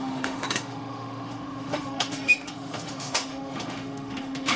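Scattered light clicks and taps of wires being handled in a metal fluorescent light fixture, the sharpest about two seconds in, over a steady hum.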